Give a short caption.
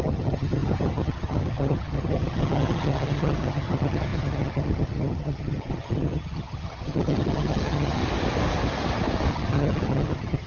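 Wind buffeting the phone's microphone in uneven gusts over small waves washing onto a sandy shore.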